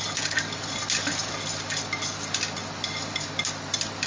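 Sliced vegetables being scraped by hand off a plate onto a metal tray: soft rustling with scattered light clicks and taps, over a steady low hum.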